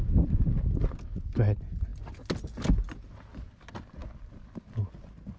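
Keys jangling, then the clicks and knocks of a car door being opened, with footsteps on gravel.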